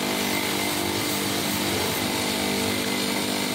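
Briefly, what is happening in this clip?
Electric motor running a water-fed grinding wheel steadily while a piece of buffalo horn is pressed against it, a constant motor hum under a grinding hiss.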